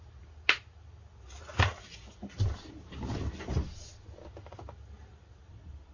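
Pages of thick watercolour paper in a handmade journal being handled and turned: a sharp click just under half a second in, then a couple of seconds of paper rustling with a few light knocks.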